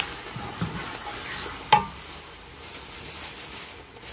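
A wooden spoon stirs a thick tomato-and-pepper sauce in an aluminium pot while the sauce sizzles steadily. There is one sharp knock about one and a half seconds in.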